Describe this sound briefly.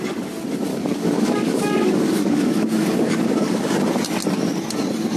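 A car's engine and tyre noise heard from inside the cabin while driving, a steady low rumble.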